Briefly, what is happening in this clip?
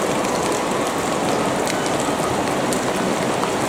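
Steady heavy rain falling, an even hiss with a few sharper ticks of nearby drops.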